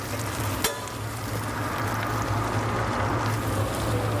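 Sautéed vegetables and tomato paste sizzling in a stainless steel pot as seared lamb shanks are dropped in. There is a sharp clink about half a second in, after which the sizzle grows louder. A steady low hum runs underneath.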